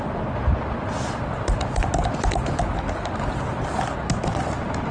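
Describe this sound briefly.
Computer keyboard being typed on: sharp key clicks in short, irregular bursts with pauses between them.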